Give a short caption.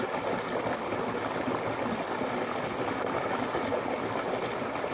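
Small woodland brook running over rocks in little cascades.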